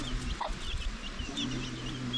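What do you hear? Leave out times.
A hen clucking.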